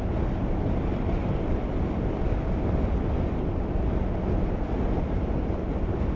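Wind rushing over the microphone of a helmet camera at about 90 km/h, with a TVS Apache RR 310's single-cylinder engine running steadily at cruising speed underneath.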